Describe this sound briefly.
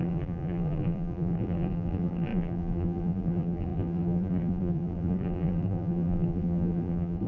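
Steady low rumble inside a car's cabin as it cruises at a constant speed: engine drone mixed with tyre and road noise.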